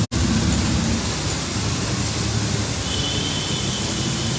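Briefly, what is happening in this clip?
Marinated paneer cubes sautéing in a pan on a gas stove: a steady sizzling hiss.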